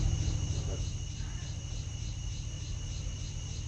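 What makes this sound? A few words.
cricket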